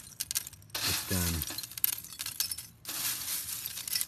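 Handfuls of dry biochar (charred wood chips) stirred in a wire-mesh pot, the pieces clinking against each other with a glassy sound, which is said to be the sign of finished biochar. The clatter comes in two stretches, a short pause after the first second, and stops about three seconds in.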